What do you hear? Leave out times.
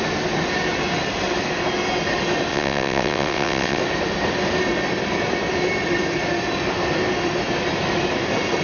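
CSX diesel freight locomotive sounding its air horn in long blasts as it approaches and passes.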